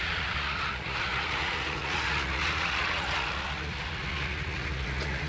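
Mercedes-AMG G 63's twin-turbo V8 running with a steady low rumble as the SUV rolls slowly past, its side-exit exhausts close by, with no revving.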